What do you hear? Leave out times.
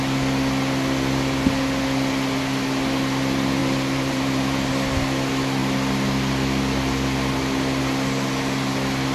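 Steady low mechanical hum with several even tones running without change, with a few faint clicks.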